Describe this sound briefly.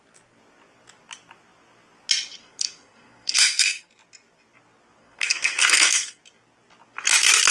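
Toy coin-operated gumball machine filled with M&M's being worked.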